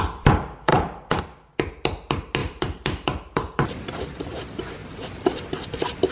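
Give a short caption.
A small cobbler's hammer tapping a metal shoe shank down onto the cork-filled bottom of a shoe.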